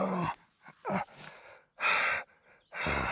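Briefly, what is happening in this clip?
A man breathing hard and groaning after crashing a trials bike.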